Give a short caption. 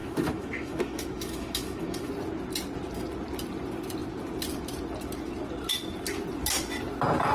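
Metal tongs clinking and scraping against a cast-iron skillet as food is turned and stirred, in irregular clusters of sharp clicks.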